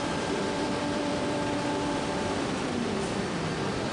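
CNC router with automatic tool changer running: a steady mechanical hum with several held tones over a constant noise, the tones shifting in pitch about three seconds in.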